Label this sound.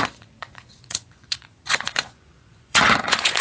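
plastic bag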